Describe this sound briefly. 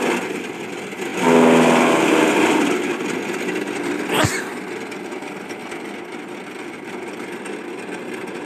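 Electric chaff cutter running, its belt-driven blades chopping grass and straw.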